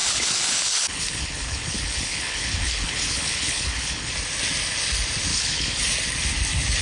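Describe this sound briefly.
Diced lamb heart, liver and chopped bell peppers sizzling on a hot steel saj griddle, with a metal slotted spoon clicking and scraping on the steel as they are stirred.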